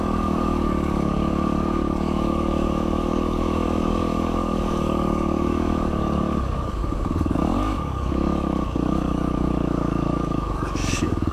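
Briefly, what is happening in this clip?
Yamaha WR450F single-cylinder four-stroke dirt bike engine running while riding, its revs dropping and climbing again a few times with throttle and gear changes.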